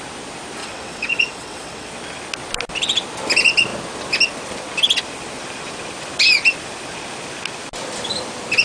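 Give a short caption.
Canaries giving short, high chirping calls in scattered clusters.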